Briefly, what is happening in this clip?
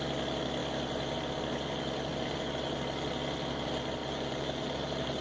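Engine-driven water pump running steadily at part throttle, under automatic throttle control, as outlet pressure builds toward its set target. The engine note holds an even speed with no change.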